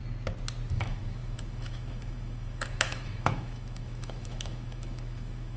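Small scattered clicks and taps of fingers handling an iPhone 5's parts as a replacement battery is laid into the housing and pressed down by its connector. Two sharper clicks come about halfway through.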